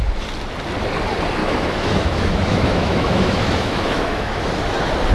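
Ocean surf washing and breaking against jetty rocks, a steady wash of noise, with wind rumbling on the microphone.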